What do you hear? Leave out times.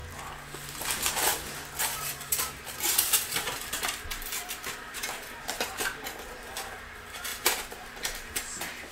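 Foil wrappers of Topps Chrome baseball card packs being torn open and crinkled by hand, with cards handled between.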